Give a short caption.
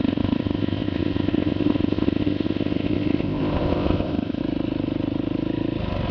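Dirt bike engine running while riding a rough trail, its pitch rising and falling with the throttle, with brief dips where the rider backs off.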